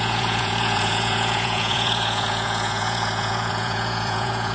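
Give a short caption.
Fiat tractor's diesel engine running steadily as it pulls a rotavator through ploughed soil, growing gradually louder as the tractor comes closer.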